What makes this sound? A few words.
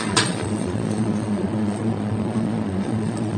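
food preparation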